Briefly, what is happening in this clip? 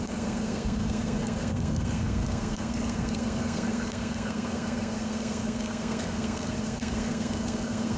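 Food sizzling on a small grill's grate and in a cast-iron skillet, with scattered crackles and pops over a steady low hum.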